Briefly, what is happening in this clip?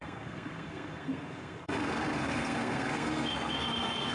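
Mahindra Treo 3000-watt electric motor running on the bench after being started by shorting its wires, a loud steady hum and rumble.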